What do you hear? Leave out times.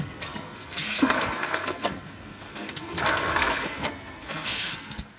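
Automatic wire-harness taping machine running repeated wrapping cycles.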